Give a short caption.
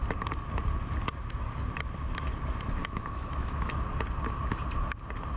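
Boat engine running steadily with a constant whine, under a low wind rumble on the microphone and scattered small clicks and knocks.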